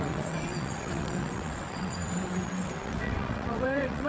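City street ambience: a steady low rumble of traffic with a steady engine hum, faint distant voices, and a voice starting near the end.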